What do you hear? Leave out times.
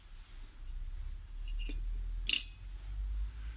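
Small steel parts of a decompressor valve (spring, washers, lever) clinking and knocking against a finned aluminium Malossi cylinder head and the workbench as they are handled and fitted: a string of light clicks and taps.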